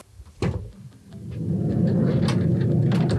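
A camper van's sliding side door: a clunk about half a second in as it unlatches, then a low rumble with small clicks as it rolls open along its track, growing louder toward the end.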